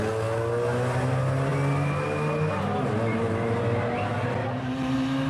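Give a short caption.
Trabant P60 rally car's two-stroke two-cylinder engine driven hard, its pitch climbing and dropping again and again as it accelerates and shifts gear.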